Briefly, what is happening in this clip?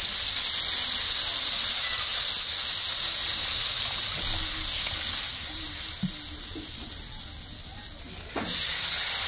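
Vegetables and spices frying with a sizzle in a hot karahi, with the scrape and clink of a metal spatula stirring.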